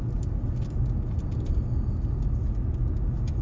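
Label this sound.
car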